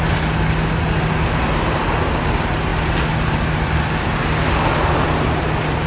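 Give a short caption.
Car-transporter truck's diesel engine running steadily at idle, a constant hum.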